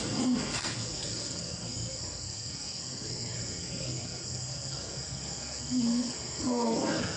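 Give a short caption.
Crickets trilling steadily.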